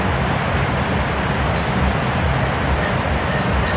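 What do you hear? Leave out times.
A bird's short, high, rising chirps.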